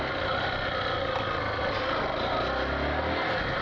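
Yamaha Factor 150 motorcycle being ridden, its single-cylinder four-stroke engine running steadily under a haze of riding noise.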